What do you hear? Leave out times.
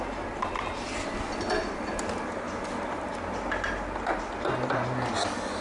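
Hands handling a National RS-4350 boombox's cabinet: scattered light clicks, taps and rubbing as the set is tipped onto its side.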